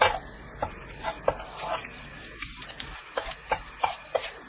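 Wooden spoon pressing and pushing sheets of gim (dried laver) about in a dry frying pan as they toast: a quiet run of light, irregular clicks and crackles, about three a second.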